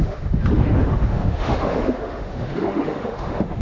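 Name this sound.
kayak paddle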